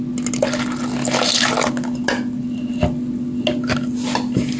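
Milk being poured into a bowl of whipped egg yolks and sugar: a brief soft splashing hiss among light clicks and taps, over a steady low hum.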